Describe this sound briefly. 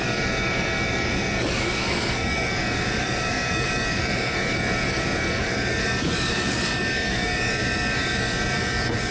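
Contactor in an old Trane TEC electric air handler buzzing steadily, a loud mains buzz with many overtones, which the technician judges to be just a noisy contactor rather than a faulty one. A few short clicks and brief whirs of tool handling come over it.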